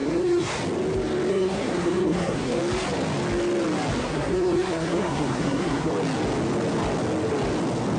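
A pack of 360 sprint cars racing past in the turn on a dirt oval. Their V8 engines rise and fall in pitch again and again as one car after another goes by.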